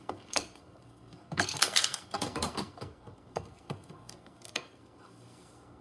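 Ice cubes tipped from a glass bowl into a blender jar, clattering and clinking against the jar and each other. A few single knocks come first, then a dense burst of clatter about one and a half seconds in, and a couple of last knocks after it.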